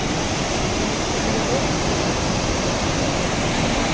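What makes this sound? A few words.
waterfall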